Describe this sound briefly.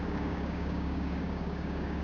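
Small outboard motor running steadily, driving a little fibreglass cruiser along a canal, with a continuous low hum.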